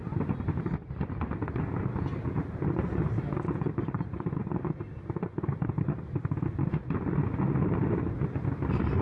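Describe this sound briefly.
Fireworks finale.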